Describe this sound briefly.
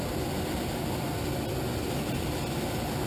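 Steady rush of air streaming over a glider's canopy in flight, heard from inside the cockpit.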